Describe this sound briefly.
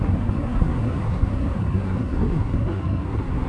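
Yamaha Ténéré 700 parallel-twin engine running steadily at cruising speed, under a heavy rumble of wind on the microphone.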